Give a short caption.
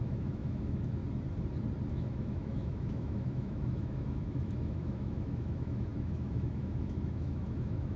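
Steady low drone of an Airbus airliner's cabin in flight: engine and airflow rumble.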